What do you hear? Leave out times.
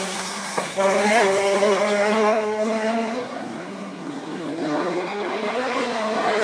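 Sports prototype race car engine at full throttle, revving up through the gears and dropping in pitch as it brakes and downshifts for tight hairpins, over and over.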